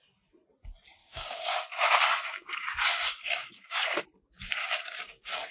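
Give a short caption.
Crushed Oreo cookie crumbs tipped into a glass bowl in a short burst.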